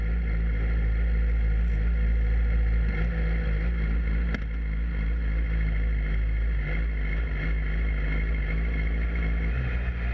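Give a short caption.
Yamaha R6 sport bike's inline-four engine idling steadily, with a few short blips of the throttle.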